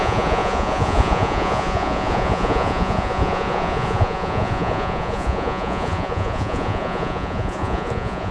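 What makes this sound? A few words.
vehicle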